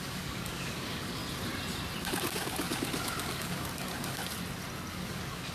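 Birds calling faintly in a park over a steady low hum, with a short run of sharp clicks about two to two and a half seconds in.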